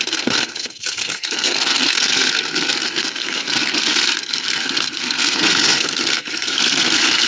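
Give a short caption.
Packaging being torn open and handled.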